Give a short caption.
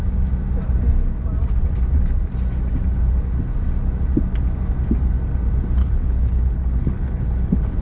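Cabin noise inside a Bombardier CRJ1000 regional jet taxiing: a steady low rumble with the constant hum and whine of its rear-mounted turbofan engines at taxi power.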